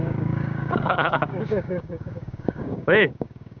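Motorcycle engine running steadily at a low, even pitch, fading out about two seconds in.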